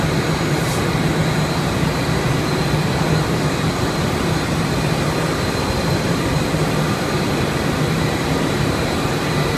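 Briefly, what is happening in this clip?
HAS Group Ram X2 textile fabric-processing machine running: a steady mechanical hum with a constant high whine.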